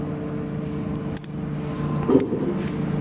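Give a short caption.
Plastic push-pin retainer clips on an Opel Astra H's front panel cover being prised out with a small pry tool: scattered clicks and scrapes.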